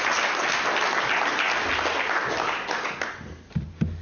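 Audience applauding, dying away about three seconds in, followed by a couple of soft low knocks near the end.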